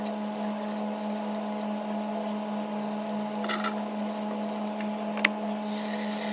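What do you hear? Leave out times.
Pumpkin fritters frying in a nonstick pan over a steady electric hum, with light clicks of a metal fork and spoon against the pan as they are turned and rolled. The oil sizzles in two stretches.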